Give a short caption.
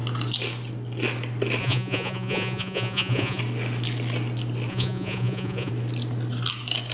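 Close-miked crunching and chewing of Doritos tortilla chips: many sharp crackles as the chips break between the teeth, over a steady low hum.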